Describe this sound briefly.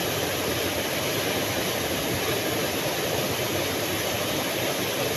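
Steady rushing of river water flowing over rocks, an even, unbroken noise.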